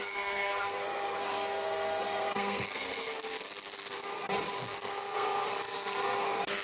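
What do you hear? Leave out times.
Stationary woodworking planing machines, a jointer and a thickness planer, running with a steady motor hum as a wooden board is planed.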